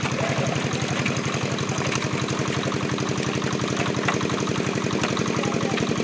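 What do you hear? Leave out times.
A small engine running steadily at a constant speed.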